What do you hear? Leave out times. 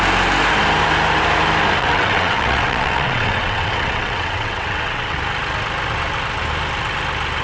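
Diesel engines of a John Deere tractor and a JCB 3DX backhoe loader running steadily.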